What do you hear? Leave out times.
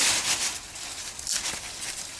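Horseradish leaves and stalks rustling and crackling as gloved hands handle and pull them apart, in short irregular bursts.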